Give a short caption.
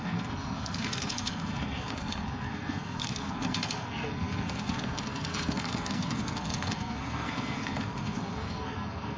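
Roborovski dwarf hamster scratching fast at the plastic wall of its cage: scrabbling claw clicks that come in several bursts over steady low background noise.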